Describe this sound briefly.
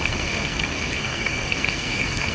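Shallow creek water running and trickling over rocks: a steady rushing with small, scattered splashy ticks.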